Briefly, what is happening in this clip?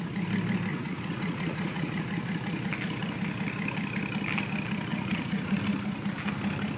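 2008 GMC Sierra pickup with a straight-piped exhaust starting up and idling loud and unmuffled, with a steady pulsing exhaust beat.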